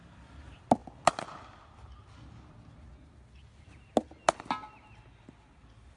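Cricket ball and bat in net batting practice: two deliveries, each heard as a pair of sharp knocks about a third of a second apart, the second knock of each pair ringing briefly.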